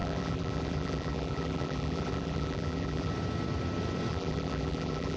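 Helicopter in flight, its engine and rotor making a steady, unchanging drone with a faint high whine over it.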